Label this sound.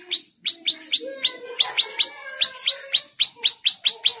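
bulbul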